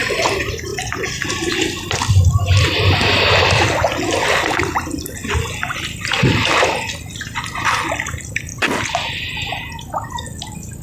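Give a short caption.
Shallow lake water sloshing and splashing as a person wades and reaches into it, irregular, with a few sharper splashes.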